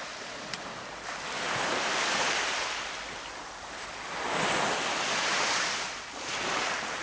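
Baltic Sea surf washing onto a sandy beach, swelling and ebbing as successive waves break, about every three seconds.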